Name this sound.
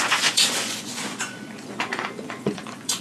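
paper towel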